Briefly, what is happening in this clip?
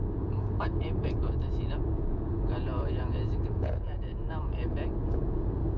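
Loud, steady road and engine rumble inside a moving Proton X50's cabin, with a man's voice talking on and off over it.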